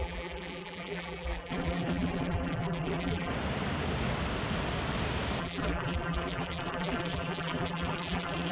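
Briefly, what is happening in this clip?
River rapid rushing loudly and steadily, heavy white water pouring down the riverbed.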